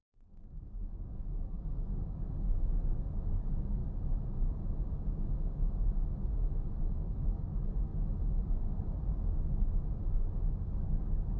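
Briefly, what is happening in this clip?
Steady low rumble of outdoor street ambience, heaviest in the bass, with no distinct events.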